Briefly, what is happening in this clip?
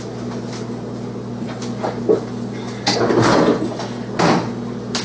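Kitchen cupboard doors and things being handled give a handful of short knocks and clatters over a steady low electrical hum.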